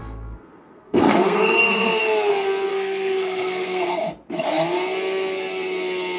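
Electric mixer grinder with a steel jar grinding chopped onion and green chilli into paste. The motor starts about half a second in, its whine settling slightly lower in pitch, then stops for a moment and starts again.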